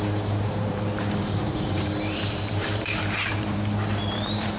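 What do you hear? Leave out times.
A folding camp chair being opened out and set up: scattered clicks, knocks and rustles.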